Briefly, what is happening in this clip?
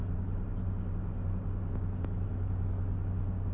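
Steady low engine drone, a constant hum with no change in pitch.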